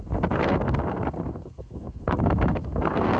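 Wind buffeting a phone's microphone in loud, irregular gusts.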